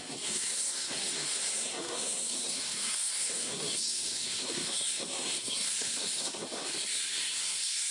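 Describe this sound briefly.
Steam locomotive passing at close range, with a steady loud hiss of steam.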